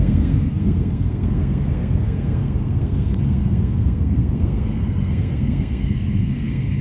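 Steady low rumble of a regional passenger train running along the track, heard from inside the carriage. A faint high tone joins about four and a half seconds in.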